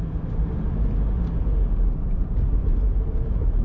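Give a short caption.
Inside a moving car: a steady low rumble of engine and tyre road noise as the car drives along city streets.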